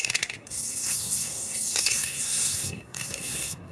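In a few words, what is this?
spray can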